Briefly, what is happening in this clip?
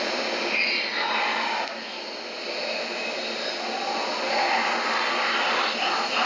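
Cassette tape playing back through a National portable cassette recorder's small built-in speaker.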